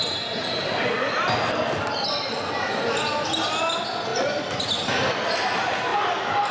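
A basketball game in a large, echoing gym: the ball bounces on a hardwood court amid a steady din of players' and spectators' voices.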